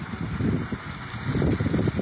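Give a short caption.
Wind buffeting a phone microphone outdoors.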